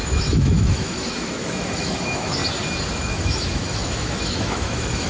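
City street ambience: a steady low traffic rumble, with a brief louder low rumble about half a second in, and a few faint high bird chirps now and then.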